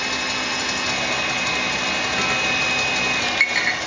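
Electric stand mixer running steadily at speed, its motor whining as it whips egg whites toward stiff peaks while sugar is added gradually. A sharp click and a few light clinks come near the end.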